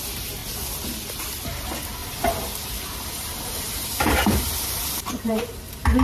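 Chopped onions sizzling in a large wok, stirred with a wooden spoon that knocks against the pan a few times; the onions are frying hot enough to start burning. A steady hiss drops away about four and a half seconds in.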